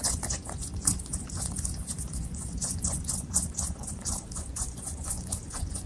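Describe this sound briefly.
Two rabbits chewing leafy greens.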